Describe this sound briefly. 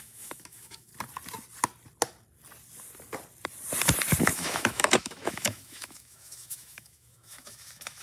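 Clicks and rustling from handling a plastic DVD case and its disc.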